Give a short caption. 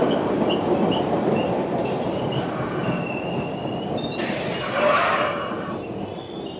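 An MBTA Orange Line train of the older Hawker Siddeley 01200-series cars runs along the platform.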